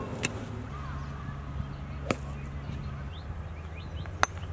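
Golf club striking a ball: sharp clicks about two seconds apart, the loudest about four and a half seconds in, over a steady low hum.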